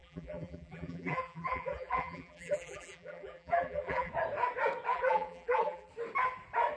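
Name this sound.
dog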